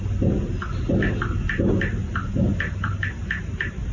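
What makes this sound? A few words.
phone typing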